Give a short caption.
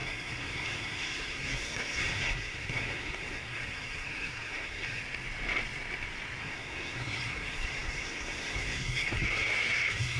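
Steady rushing and scraping of a descent over packed snow on a groomed ski slope, with wind on the microphone.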